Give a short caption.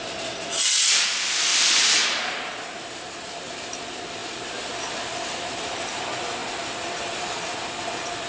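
Subway train standing in the station with a steady running hum and a held tone.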